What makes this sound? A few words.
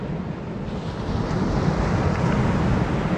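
ocean waves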